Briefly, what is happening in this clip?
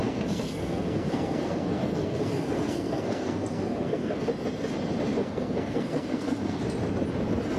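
Double-stack intermodal freight train's loaded well cars rolling steadily past over a grade crossing: a continuous loud rumble of steel wheels on rail with clattering over the track.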